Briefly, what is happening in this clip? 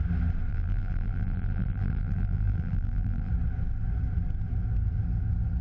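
Chevrolet Camaro SS's LS V8, fitted with Pacesetter long-tube headers and an SLP Loudmouth exhaust, cruising at a steady light throttle with a deep, even exhaust drone. Tyre and wind noise come in over the camera mounted on the outside of the car.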